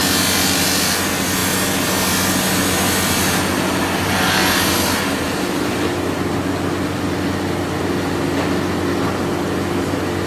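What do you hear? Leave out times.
Motor-driven grinding wheel running with a steady hum while the edge of a steel chef knife is ground against it, a hissing scrape that swells and eases as the blade is pressed and drawn along the wheel.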